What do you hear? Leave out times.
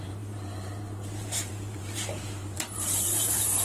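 A few knocks as a turning tool is handled at the tool rest.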